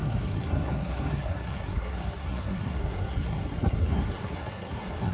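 2005 Kubota M95S tractor's four-cylinder diesel engine idling steadily while the front-loader bucket is lowered, with a single clunk about three and a half seconds in.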